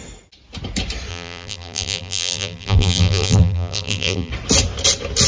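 Light clicks and taps of metal parts and wiring being handled and fitted on an air dryer's cast end cover. They are sparse at first and come faster and more regularly, about three a second, in the last couple of seconds.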